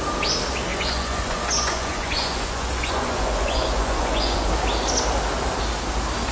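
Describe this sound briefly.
Small birds chirping now and then over a steady low outdoor hum.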